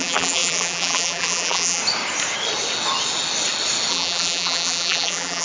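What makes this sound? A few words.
insects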